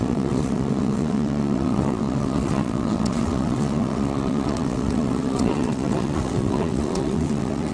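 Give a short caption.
Bus engine and road noise heard from inside the moving bus: a steady drone with a low engine hum running under it.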